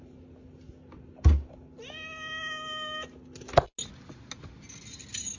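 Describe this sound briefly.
A thump.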